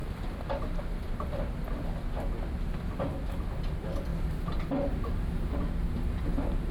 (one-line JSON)
{"title": "Banqiao Station, New Taipei City, Taiwan - walking in the Station", "date": "2012-06-20 12:34:00", "description": "From the station platform, Take the escalator, Towards the exit\nSony PCM D50+ Soundman OKM II", "latitude": "25.01", "longitude": "121.46", "altitude": "20", "timezone": "Asia/Taipei"}